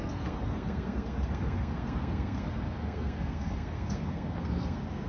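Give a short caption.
Steady road traffic on a multi-lane city road: cars driving past, tyre and engine noise blending into a continuous rumble.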